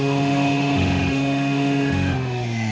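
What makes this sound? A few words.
Jeep engine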